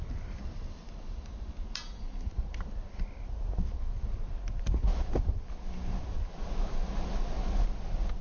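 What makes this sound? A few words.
wind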